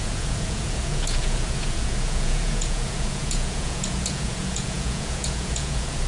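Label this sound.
computer mouse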